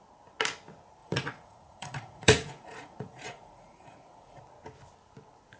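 Plastic K'nex rods and connectors clicking as they are snapped together and set down on a wooden table: a handful of sharp clicks over the first three seconds or so, the loudest about two and a half seconds in, then a few faint ticks.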